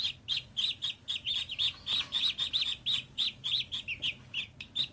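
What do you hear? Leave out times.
Ducklings peeping.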